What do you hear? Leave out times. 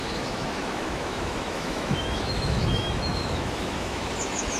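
Outdoor ambience: a steady hiss of breeze through foliage, with faint, short bird chirps repeating throughout.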